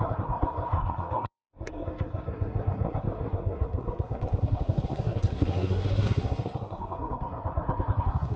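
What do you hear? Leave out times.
Royal Enfield Classic 350's single-cylinder engine running at low speed under load through deep mud, with a rapid, even pulse.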